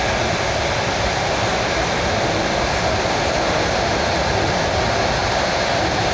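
Steady running noise of a suburban electric train moving at speed, heard from inside the carriage.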